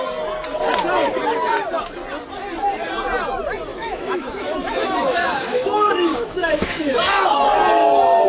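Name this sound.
crowd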